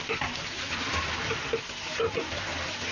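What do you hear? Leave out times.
Chilli sambal paste frying with a steady sizzle in an aluminium wok, stirred and scraped by a metal spatula that clicks and scrapes against the pan again and again. The paste is being cooked down until it reduces.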